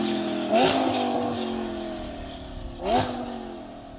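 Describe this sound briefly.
Audi R8 GT's V10 through a titanium exhaust with equal-length headers.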